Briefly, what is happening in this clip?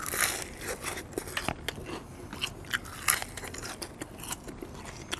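A person crunching and chewing thin, extra-crispy matchstick fries.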